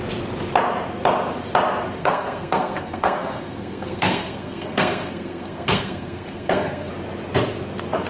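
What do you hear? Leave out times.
Butcher's knife striking a cutting board while beef is cut into cubes.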